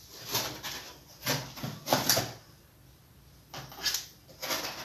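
Craft supplies and a cardboard shoebox being moved about and set down on a tabletop: a string of short knocks, clatters and rustles, loudest about two seconds in.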